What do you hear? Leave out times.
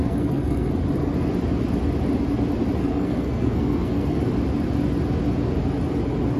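HVAC unit running: steady fan and airflow noise with a constant low hum.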